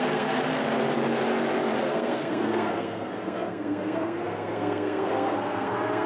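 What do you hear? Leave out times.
Street stock race cars' engines running on a dirt oval.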